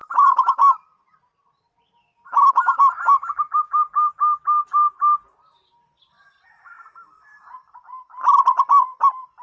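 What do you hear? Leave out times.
Zebra dove (perkutut) cooing.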